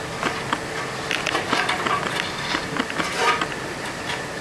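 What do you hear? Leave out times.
Scattered light clicks and taps as a cat plays with a feather wand toy on a cat tree: claws and paws on the sisal post and wooden platforms.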